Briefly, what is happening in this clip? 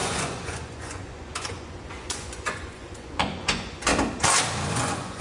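Cordless impact driver with a 12 mm socket hammering out the bolts that hold a truck's charcoal canister. It runs in several short bursts of rapid rattling.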